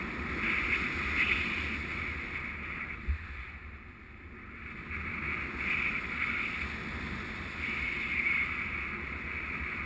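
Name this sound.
wind noise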